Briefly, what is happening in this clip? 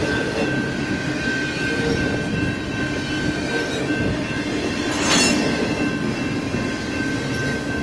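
Double-stack intermodal freight cars rolling past close by: a steady, loud rumble of steel wheels on the rails.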